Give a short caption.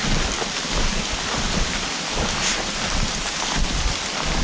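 Footsteps through wet fallen leaves on a forest trail.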